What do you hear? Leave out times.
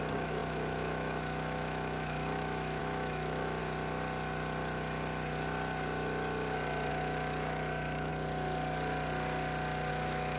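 Small gas engine of a County Line log splitter running steadily at constant speed, with a few sharp cracks of hardwood splitting and knocking on the beam.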